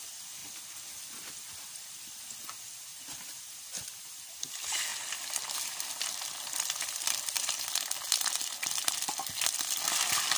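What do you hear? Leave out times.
Sliced onions and tomatoes sizzling in oil in a stainless steel pan, stirred so the utensil scrapes the pan.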